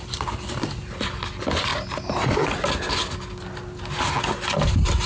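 Hardcover book being opened and its paper pages turned by hand: soft rustles and light page flaps, with a louder rustle and thump near the end.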